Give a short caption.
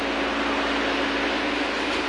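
VMZ-100 trolleybus cabin on the move.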